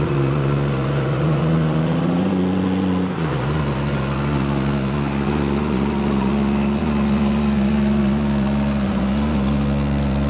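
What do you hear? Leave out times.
Narrow-gauge train running past, its coaches rumbling over the track.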